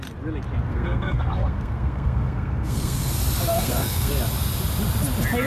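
A steady hiss of air that starts suddenly about halfway through, over a low rumble and faint, muffled voices.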